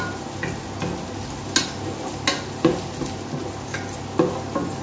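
Onion sizzling in oil in a pot while a wooden spatula stirs it, knocking and scraping against the pot in irregular strokes over a steady frying hiss.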